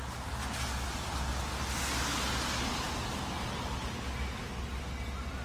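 Low steady rumble of an approaching diesel locomotive still some way off, under a broad hiss that swells about one and a half seconds in and fades again.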